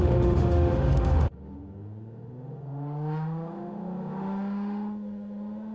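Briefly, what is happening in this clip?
Nissan VQ37 3.7-litre V6 engines at full throttle in a roll race, revs climbing steadily with a drop in pitch at each upshift.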